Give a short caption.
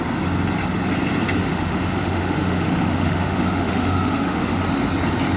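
Crawler rice combine harvester running steadily as it cuts paddy: its engine and machinery make a continuous drone with a steady low hum.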